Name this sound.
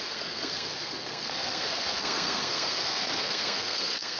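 sea waves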